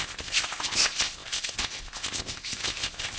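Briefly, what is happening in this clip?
Water splashing in quick, irregular splashes.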